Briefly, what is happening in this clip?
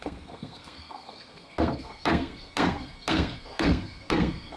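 A hammer driving nails into wooden slats.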